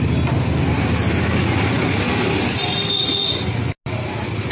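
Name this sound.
cordless drill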